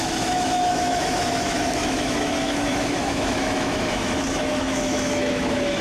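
Circumvesuviana local train running: a steady, loud rumble of wheels and motors with a whine that slowly falls in pitch.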